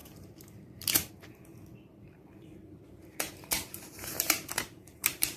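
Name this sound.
plastic wrap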